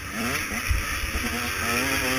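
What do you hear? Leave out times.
KTM 150 SX two-stroke motocross engine heard from the rider's helmet camera, revving up in long rising sweeps and dropping sharply off the throttle over and over as the bike is ridden hard round a dirt track. A few sharp thumps stand out.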